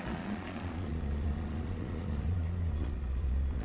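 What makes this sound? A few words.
truck engine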